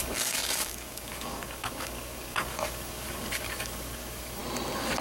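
Plastic DVD case being handled and moved about: a short rustle near the start, then a few light, separate clicks and taps.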